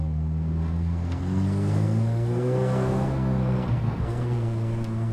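Suzuki Samurai's small four-cylinder engine revving hard under load while driving on soft sand, its pitch climbing over the first few seconds, dipping briefly about four seconds in, then holding steady.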